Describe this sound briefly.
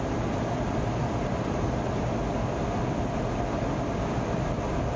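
Steady in-flight drone of engines and rushing air heard inside a KC-135 Stratotanker during aerial refueling, unchanging throughout, with a constant hum running through it.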